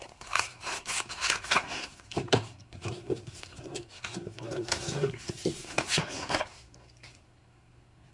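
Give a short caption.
Scissors snipping through a sheet of black paper.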